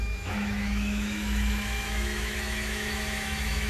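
An electric motor starting about half a second in and spinning up to a steady whir, its pitch climbing for about a second and then holding, over a steady low hum.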